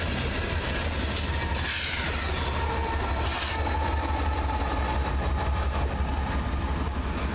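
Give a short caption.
Coal train hopper cars rolling past with a steady deep rumble and clickety-clack of wheels over rail joints, under thin high-pitched wheel squeal.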